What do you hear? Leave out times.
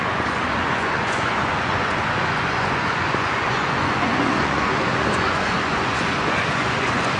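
Steady city street ambience of road traffic passing, an even rushing hum with no single event standing out.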